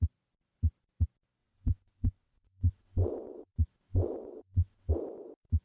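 Recorded heart sounds of aortic regurgitation: a lub-dub (first and second heart sounds) about once a second. From about three seconds in, each second heart sound is followed at once by a high-pitched diastolic murmur that fades away over about half a second.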